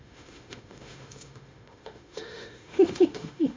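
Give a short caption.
A cat scrabbling in a fabric play tunnel, its nylon rustling with soft scratches and light crackles.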